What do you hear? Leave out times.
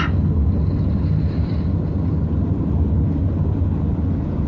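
Steady low rumble of a car driving along a highway, with tyre, road and engine noise heard from inside the cabin.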